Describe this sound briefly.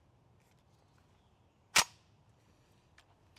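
Kel-Tec PLR-16 pistol's action being worked by hand to clear a repeated failure to extract: a few light metal clicks.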